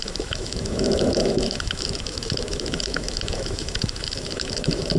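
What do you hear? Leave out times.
Underwater sound.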